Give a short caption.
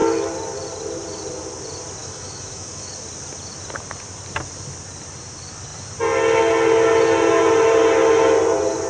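Diesel locomotive air horn sounding a chord of several tones in three blasts.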